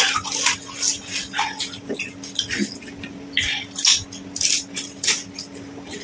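Mouth sounds of people eating pani puri: crisp puri shells crunched and chewed with the spiced water, in short irregular bursts, the loudest about three and a half seconds in. A faint steady low hum runs underneath.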